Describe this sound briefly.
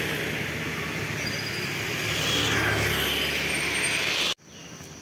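Motor vehicles passing on a road, two swelling and fading in turn.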